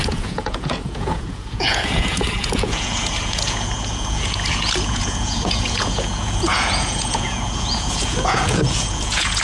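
Spinning reel being cranked as an angler fights a hooked fish from a kayak, with scattered knocks of gear against the hull and a steady low rumble of wind and water. A louder knock comes about eight and a half seconds in.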